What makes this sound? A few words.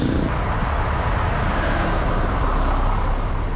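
wind noise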